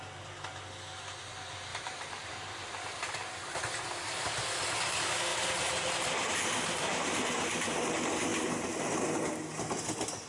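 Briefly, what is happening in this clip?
Ohmi Railway 100-series two-car electric train (set 103F) approaching and passing.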